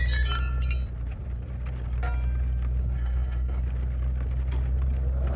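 Metal car parts clinking and ringing: a quick run of metallic tings falling in pitch in the first second, then a single clink a little past two seconds, over a steady low hum. Near the end a rushing noise swells up.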